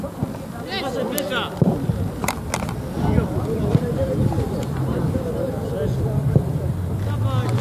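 Football match on a grass pitch: scattered shouts from players and the sideline, with sharp thuds of the ball being kicked, the loudest about one and a half seconds in. A low hum rises in pitch near the end.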